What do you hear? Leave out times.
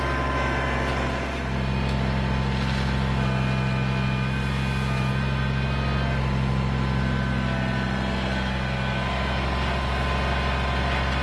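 Kubota BX23S compact tractor's three-cylinder diesel engine running steadily at a constant speed.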